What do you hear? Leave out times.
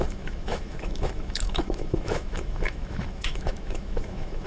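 Close-miked chewing of spicy seasoned raw oyster salad with vegetables: a steady run of crunchy bites and short sharp mouth clicks.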